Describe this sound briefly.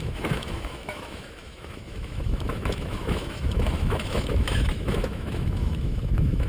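Mountain bike riding down a rough dirt trail: tyres rolling over roots and rocks, with the bike rattling and clattering and wind buffeting the microphone.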